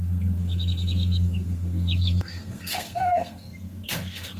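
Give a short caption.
A brood of chicks peeping continuously with short high chirps.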